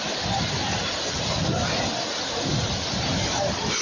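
The steady rush of a large waterfall crashing onto rock and pooled water, with low rumbling surges through the middle of the clip.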